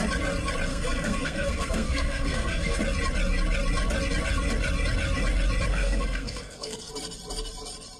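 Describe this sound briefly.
A wire whisk stirring a thick egg halwa mixture in a metal pan, giving steady, irregular scraping and slopping against the pan.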